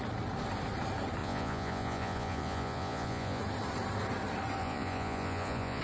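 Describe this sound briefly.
Slurpee frozen-drink machine running with a steady mechanical hum.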